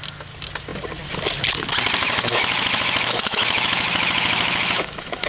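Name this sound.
airsoft gun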